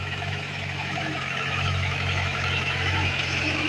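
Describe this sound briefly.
Mahindra jeep engine running at low speed as the jeep crawls up a dirt track.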